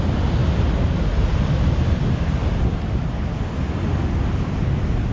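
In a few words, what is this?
wind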